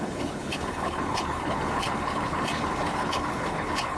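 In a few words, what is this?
hazard lights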